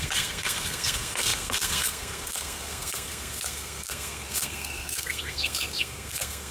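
Sharp knocks on wood, two or three a second: first a wooden spoon working in a coconut-shell bowl, then a knife chopping spring onions on a wooden block. A few high chirps sound about four and a half seconds in.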